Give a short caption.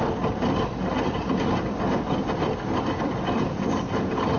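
Midea HealthGuard Smart 13 kg front-loading washing machine turning its drum in the main wash: wet laundry and water slosh and thud in an uneven, busy patter.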